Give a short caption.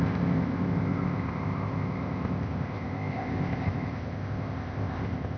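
Detroit Diesel 8V71N two-stroke V8 of a 1982 Hahn fire truck running under way, heard from inside the cab.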